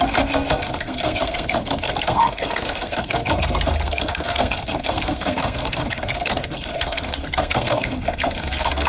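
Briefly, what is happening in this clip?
Rabbit lapping at the metal drinking tube of a cage water bottle, making rapid, steady clicking.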